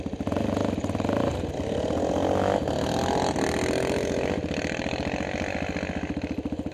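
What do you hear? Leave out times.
Quad (ATV) engine idling steadily.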